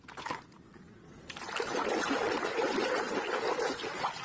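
Water splashing and trickling as a plastic toy steam locomotive is rinsed by hand in flowing water, starting about one and a half seconds in. Before that, a faint click or two.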